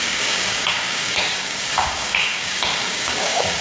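Chicken pieces sizzling as they stir-fry in oil in a stainless steel pan, with a wooden spatula knocking and scraping against the pan about six times as the pieces are turned.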